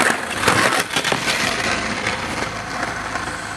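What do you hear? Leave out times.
Skateboard wheels rolling on concrete.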